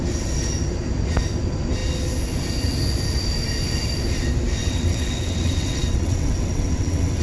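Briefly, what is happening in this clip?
Cabin sound of a Queensland Rail NGR electric passenger train rolling into a station.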